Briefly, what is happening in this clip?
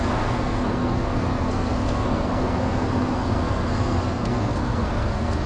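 Delivery vehicle moving off and driving.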